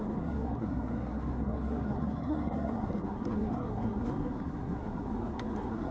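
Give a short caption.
Vehicle engine and tyre noise heard from inside the cab as it pulls out of a roundabout and gathers speed on the open road.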